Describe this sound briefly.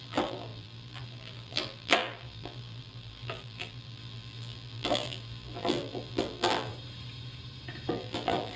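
Steel-barred one-handed bar clamps being released and taken off a glued-up wooden workpiece, making irregular metallic clicks and clatter in bunches as triggers are squeezed and clamps are set down on a wooden workbench.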